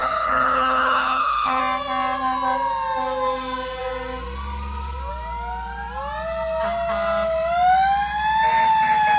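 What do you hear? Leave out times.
Several fire truck sirens wailing at once, their pitches rising and falling out of step with each other, over the low rumble of the trucks' engines.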